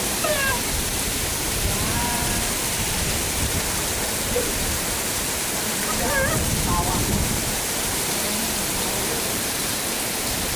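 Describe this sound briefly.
Heavy rain pouring down in a steady hiss, with runoff streaming off roof edges.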